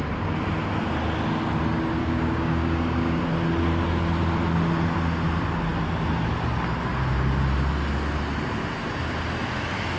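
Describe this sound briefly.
Steady road traffic noise: car engines and tyres at a busy junction, with a low engine hum that swells and fades as vehicles pass.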